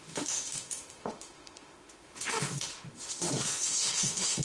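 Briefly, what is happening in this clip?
Small dog going after a ball under a couch.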